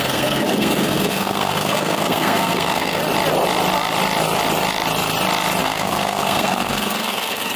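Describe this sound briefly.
Small outboard motor on an inflatable boat running steadily.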